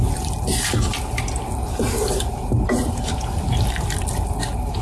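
A wooden spoon stirring chopped cucumbers, onions and peppers in vinegar and water in a large aluminium pot: wet sloshing, with a few irregular knocks of the spoon against the pot.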